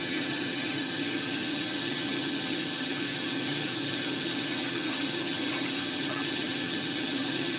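Steady background hum of machinery with one constant low tone and a hiss over it, unchanging throughout.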